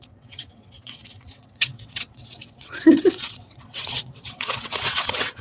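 Small packaging being handled and unwrapped by hand: scattered light crackles and clicks, then denser rustling and crinkling over the last two seconds. A brief murmur of voice comes about halfway through.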